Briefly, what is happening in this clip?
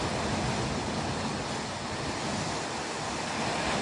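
Small waves of a calm sea washing in.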